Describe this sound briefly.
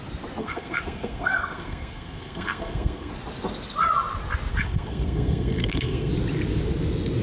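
Kitchen knife slicing raw carrots into rounds on a wooden cutting board.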